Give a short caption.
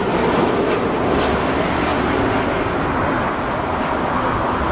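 Airbus A320 jet engines on final approach and landing.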